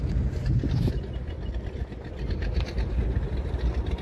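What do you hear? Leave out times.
Idling motorboat engines, a low steady rumble.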